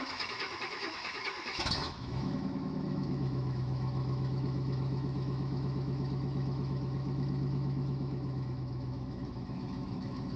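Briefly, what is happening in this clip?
Chevy tow truck's engine cranked over and started after a transmission swap.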